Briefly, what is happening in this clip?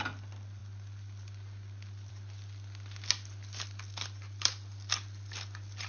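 Masala omelette sizzling faintly in a frying pan.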